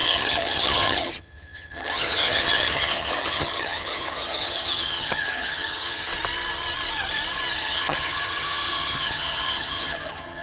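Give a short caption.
Traxxas TRX-4 Sport RC crawler on the trail: its electric motor and geared drivetrain whine, rising and falling in pitch with the throttle, over a steady high tone.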